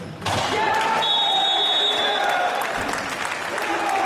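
Players' voices shouting and cheering in an echoing indoor sports hall during a futsal match, breaking out suddenly about half a second in and staying loud.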